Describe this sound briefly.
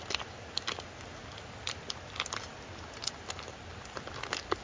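Irregular clicks and crackles of eating with wooden chopsticks off a wooden plate, with a plastic food wrapper crinkling as a sausage is unwrapped. Under them runs the steady hiss of creek water.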